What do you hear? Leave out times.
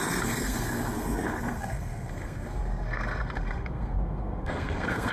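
Bicycle tyres rolling and scrubbing over packed dirt, over a steady low rumble of wind on the microphone.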